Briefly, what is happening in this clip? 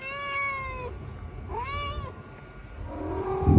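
Domestic cat meowing repeatedly: about five drawn-out meows with rising-and-falling pitch.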